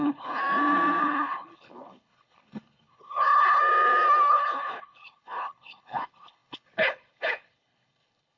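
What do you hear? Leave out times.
A series of long, drawn-out cries at a steady pitch.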